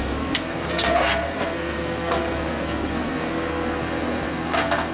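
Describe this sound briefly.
An engine running steadily under load.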